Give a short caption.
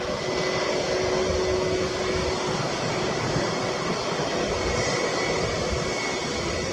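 Twin jet engines of an airliner roar loudly just after touchdown.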